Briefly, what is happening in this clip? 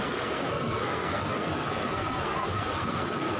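Steady rushing of a tall waterfall and the river rapids below it, an even noise without breaks.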